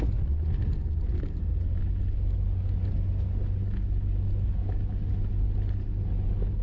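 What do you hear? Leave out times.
Jeep Wrangler driving along a dirt track: a steady low engine drone and tyre rumble, with scattered small knocks from the gravel surface, heard from a camera on the hood.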